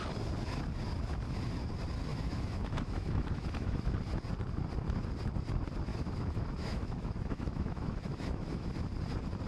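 Strong wind buffeting the camera microphone: a loud, gusty low rumble that rises and falls throughout.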